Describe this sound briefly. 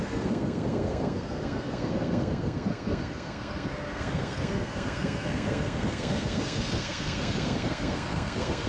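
Gusty wind buffeting the microphone over jet engine noise.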